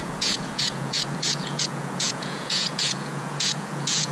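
Aerosol can of high-temperature primer spraying in short, irregular bursts of hiss, about three a second, as thin coats go onto the exhaust headers.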